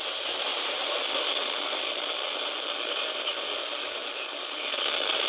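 Static hiss from a Midland ER50 weather radio's speaker, tuned to a NOAA weather band channel where no station is coming in. It gets slightly louder about four and a half seconds in.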